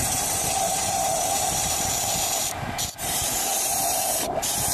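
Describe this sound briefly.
Homemade wood lathe spinning a wooden bowl blank while a hand-held chisel cuts into it: a steady scraping, rasping sound of the tool on the turning wood over a steady hum from the lathe. The cutting lets up briefly a few times as the tool comes off the wood.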